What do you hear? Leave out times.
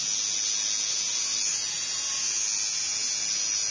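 Electric tattoo machine buzzing steadily as its needle works colour into the skin of a back tattoo.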